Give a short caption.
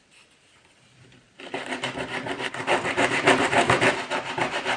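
Edge of a thin piece of Brazilian cedar rubbed rapidly back and forth on a flat sheet of medium-grit sandpaper.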